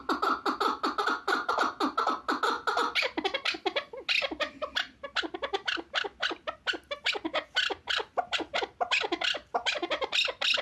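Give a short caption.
Chukar partridge calling: a long, unbroken series of rapid, harsh clucking notes.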